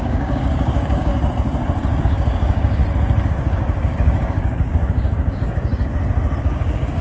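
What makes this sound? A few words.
motorcycle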